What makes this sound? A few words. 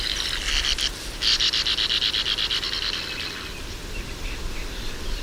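sand martin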